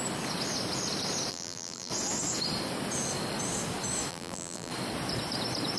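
Outdoor river ambience: a steady even noise, with a run of short, high-pitched chirps from wildlife, four of them clustered about three to five seconds in.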